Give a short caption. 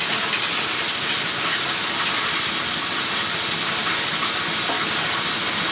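Diesel-driven multipurpose chopper-grinder (hammer-mill type, 8 hp diesel) running steadily while grinding feed material such as corn cobs or husks into powder. It makes an even, loud mechanical rush with a strong high hiss.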